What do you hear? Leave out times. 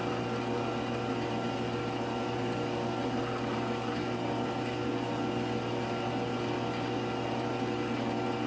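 Metal lathe running at a steady speed while a twist drill in the tailstock chuck bores into the spinning metal part, drilling the final clearance hole after the pilot hole.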